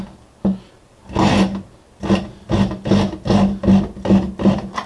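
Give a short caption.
Corded power tool run in repeated short bursts against the underside of the sink: two longer runs early on.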